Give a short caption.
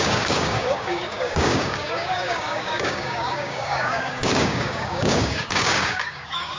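Firecrackers packed inside a burning Ravana effigy going off: sharp bangs at uneven intervals.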